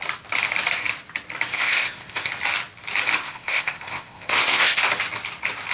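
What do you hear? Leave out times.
MRE ration packaging crinkling and rustling in the hands as a pouch is worked.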